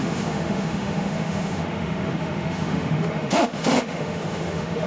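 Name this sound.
impact wrench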